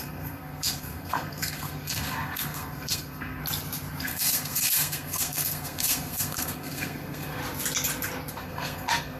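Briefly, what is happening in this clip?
Close-up eating sounds of a child chewing and crunching French fries dipped in sauce, with many scattered sharp clicks and crackles. A steady low hum runs underneath.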